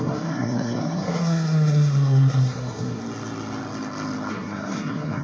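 Propeller aircraft engine droning steadily, swelling louder about two seconds in and easing off, then cutting off abruptly just before the end.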